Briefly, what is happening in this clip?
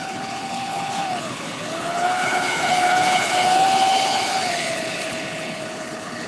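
Traxxas Spartan RC boat's brushless electric motor whining as the boat runs at speed, its pitch rising and falling with the throttle.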